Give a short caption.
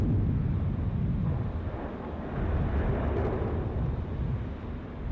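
Wind buffeting the microphone: a loud, uneven low rumble.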